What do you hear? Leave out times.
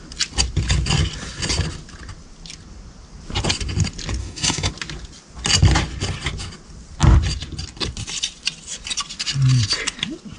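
Laser-cut plywood parts of a ROKR Time Engine calendar kit being handled as number tiles are fitted onto a gear disc: irregular light clicks, taps and rubs of thin wood against wood.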